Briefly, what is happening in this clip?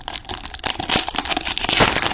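A Panini Mosaic football cello pack's cellophane wrapper being torn open and crinkled by gloved hands.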